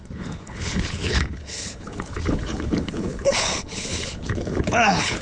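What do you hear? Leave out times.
Sea water splashing around a kayak and wind on the microphone, with scattered knocks and clatter on the deck as a freshly landed cobia is handled.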